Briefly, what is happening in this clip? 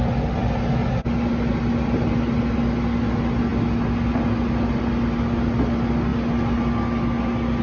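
Steady machine hum with one low drone held at an even level throughout.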